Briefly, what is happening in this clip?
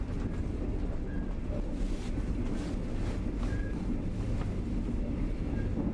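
Passenger sleeper train running along the track: a steady, loud rumble of the carriage with scattered clicks and faint squeaks from the wheels and car body.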